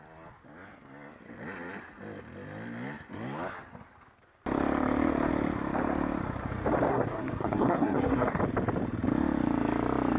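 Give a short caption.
Dirt bike engines revving and running on a trail ride.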